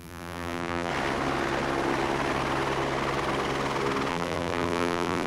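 Steady drone of a helicopter's engine and rotor, heard from inside the cabin, fading in after about a second of silence.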